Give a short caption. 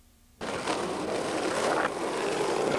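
Skateboard wheels rolling on concrete and asphalt, with a few sharp knocks of the board.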